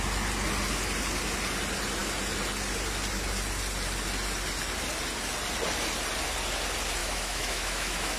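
Heavy rain falling steadily on a flooded street, with drops splashing into standing water. There is a faint low hum under it that stops about three seconds in.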